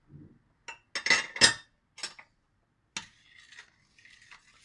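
A metal spoon clinking against a stainless steel pot a few times, then softer scraping as it stirs through tomato sauce.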